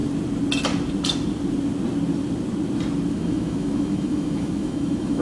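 A plastic drafting triangle being handled and laid on the paper, giving two sharp clicks about half a second in and a fainter one later, over a steady low hum.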